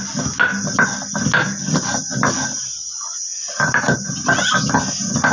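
Stone roller (nora) being worked back and forth on a flat grinding stone (shil), grinding coriander leaves and tamarind into a wet paste: rhythmic scraping knocks about two a second, stopping briefly about two and a half seconds in and then starting again. Crickets chirr steadily behind it.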